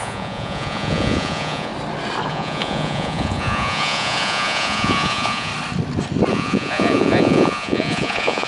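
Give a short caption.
Remote-control toy construction vehicles, a tracked excavator and a dump truck, running on a concrete path with a steady small-motor whir. High children's voices call out now and then over it.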